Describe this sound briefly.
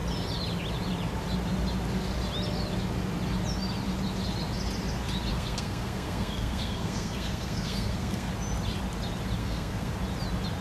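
Small birds chirping in short repeated calls over a steady low background rumble.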